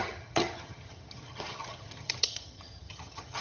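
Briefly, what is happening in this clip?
Orange glitter slime made from Elmer's glue being squeezed, folded and pressed by hand, giving irregular sticky crackling and clicking in runs.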